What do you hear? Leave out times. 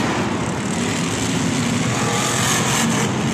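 Several monster trucks' supercharged V8 engines running and revving together, a loud continuous din echoing around a domed stadium, the engine pitch rising and falling several times.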